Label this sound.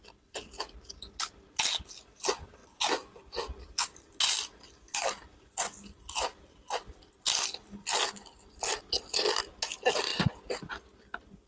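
chewing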